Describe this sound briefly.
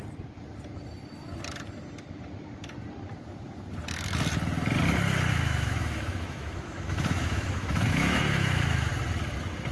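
Bajaj Discover's single-cylinder four-stroke motorcycle engine being kickstarted: a few kicks.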